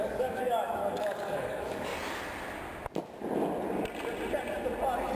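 Indistinct voices of people talking in a large, empty ice arena, with a short stretch of noisier sound around the middle and a sudden brief dropout a little past halfway.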